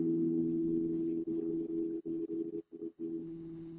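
Pipe organ holding a soft chord of a few pure, steady tones that grows gradually fainter and dies away near the end.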